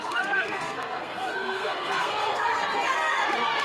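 Spectators yelling and cheering for sprinters mid-race, many loud voices overlapping with no single speaker standing out.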